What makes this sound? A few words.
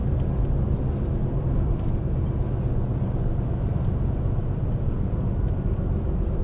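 truck engine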